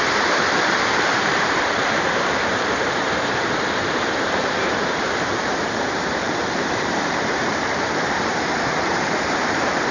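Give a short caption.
Mountain river rushing, a steady, even rush of water.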